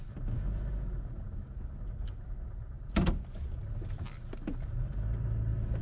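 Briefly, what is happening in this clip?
A car driving slowly, heard from inside the car.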